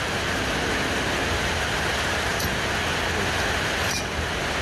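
Steady background noise with a low hum, and a light click about three and a half seconds in.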